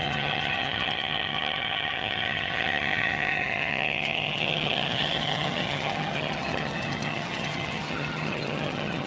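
Large-scale model steam locomotive's sound system blowing a long steam whistle as it passes, the pitch dropping slightly about three and a half seconds in, over the running noise of the train.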